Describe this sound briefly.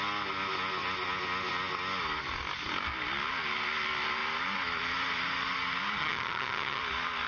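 Honda TRX300EX quad's single-cylinder four-stroke engine revving hard from the starting gate and racing, its pitch repeatedly rising and falling with throttle and gear changes.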